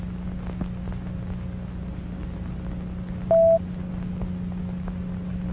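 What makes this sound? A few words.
hum and beep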